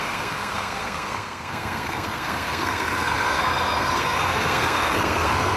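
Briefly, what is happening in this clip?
Recorded full-size train noise played through a home cinema speaker system while model trains run, swelling and fading in waves.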